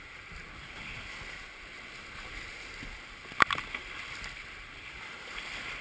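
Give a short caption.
Whitewater rushing past a kayak, heard from a camera mounted on the kayak's deck.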